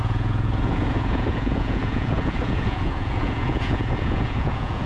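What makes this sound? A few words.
traffic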